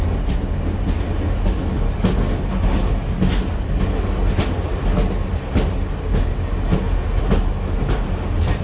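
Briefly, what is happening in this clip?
Railway wheels rolling on track, heard from inside a passenger coach running close alongside a string of covered hopper cars. A steady low rumble is broken by frequent irregular clicks and clanks of wheels over rail joints.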